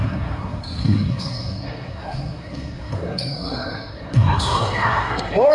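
Basketball bouncing with dull thuds on a hardwood gym floor and short high sneaker squeaks in a large echoing hall. Near the end, two loud rising-and-falling shouts from spectators as a shot goes up.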